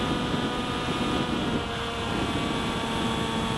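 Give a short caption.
Small electric motor and propeller of an EPP foam FPV plane running in flight, heard close up from on board over a steady rush of air.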